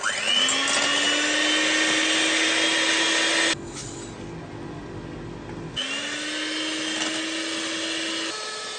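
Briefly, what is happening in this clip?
Electric hand mixer whisking eggs in a glass bowl.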